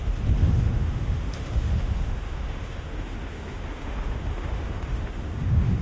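Heavy rainstorm: a steady hiss of falling rain over a deep rumble that eases in the middle and builds again near the end.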